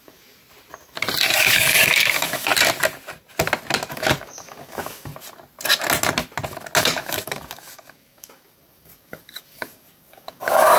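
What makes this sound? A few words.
pencil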